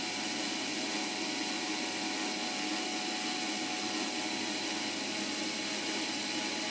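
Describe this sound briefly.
Thermochef thermo-cooker's motor running steadily on speed one, turning the butterfly stirring bar through the rice, a steady hum with several held tones.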